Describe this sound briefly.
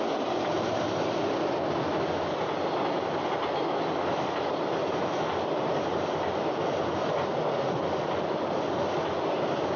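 EF210 electric locomotive hauling a container freight train past at close range.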